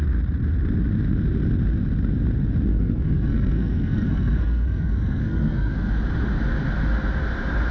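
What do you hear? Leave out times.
Car wash blower dryers running, a loud, steady rush of air with a low rumble, blasting the wet car and buffeting the microphone.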